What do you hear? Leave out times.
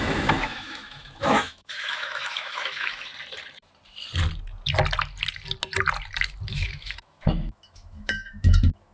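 Liquid pouring and splashing, a vinegar-water pickling brine, broken up by knocks and clinks of kitchenware and glass; the sound comes in short stretches that start and stop abruptly.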